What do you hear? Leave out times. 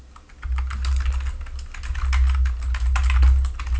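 Typing on a computer keyboard.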